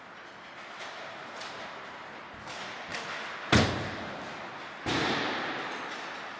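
Ice hockey pucks and sticks in shooting practice: a few light clacks, then two loud sharp bangs about three and a half and four and a half seconds in. Each bang echoes through the rink.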